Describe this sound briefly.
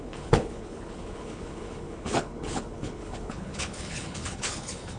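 Household handling noises.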